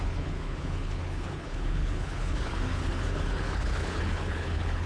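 Steady road-traffic noise with a heavy low rumble.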